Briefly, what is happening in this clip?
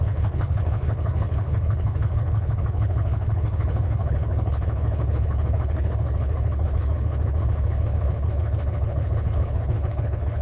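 Beko AquaTech front-loading washing machine spinning its drum, loaded with a heavy hoodie.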